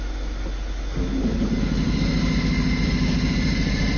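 A steady, low engine hum, like an idling vehicle, starts abruptly about a second in, with a faint high hiss joining a second later.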